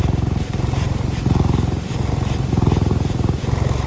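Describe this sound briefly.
Domestic cat purring close to the microphone.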